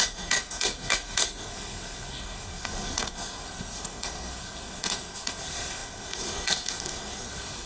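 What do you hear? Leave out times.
A wooden stick rapping on hollow plastic building blocks.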